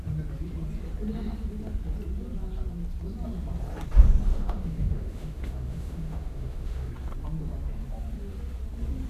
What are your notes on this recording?
publikum vor film vorführung im rahmen der emaf 2008, project: social ambiences/ listen to the people - in & outdoor nearfield recordings